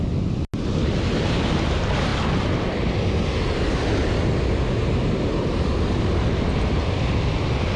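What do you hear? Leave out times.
Ocean surf breaking and washing up the beach in slow swells, under heavy wind buffeting on the microphone.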